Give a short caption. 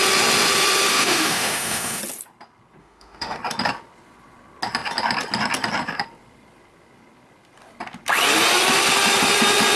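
Electric hand mixer with twin wire beaters whipping instant coffee, sugar and hot water in a glass bowl, its motor running with a steady whine.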